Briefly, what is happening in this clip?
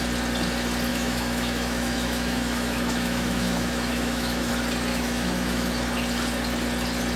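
Aquarium filtration running steadily: a low electric hum with faint trickling and bubbling water.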